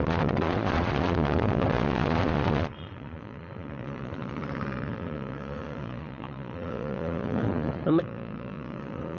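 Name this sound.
motorcycle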